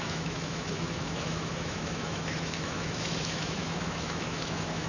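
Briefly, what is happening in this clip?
Water in a polar bear's pool splashing and running with a steady rain-like hiss over a low steady hum, as a polar bear cub swims and paddles about.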